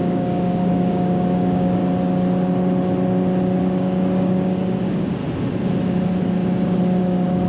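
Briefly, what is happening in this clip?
Nissan 370Z's 3.7-litre V6 through a Tomei titanium single-exit cat-back exhaust, droning at a steady, unchanging pitch under constant throttle at high cruising speed, with road and wind noise underneath, heard from inside the cabin.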